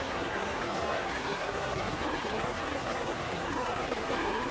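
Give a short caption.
Water running and trickling steadily, an even rushing splash with no pauses or changes.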